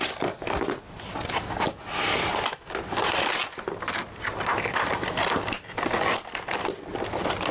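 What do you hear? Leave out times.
A cardboard box and the clear plastic blister tray inside it being handled and opened: irregular crinkling and rustling with small clicks and taps.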